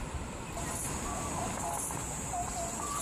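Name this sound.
insects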